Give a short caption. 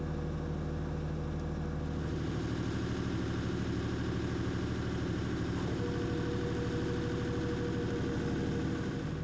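Diesel engine of a Morooka tracked carrier running steadily, a low hum that shifts in level a few times.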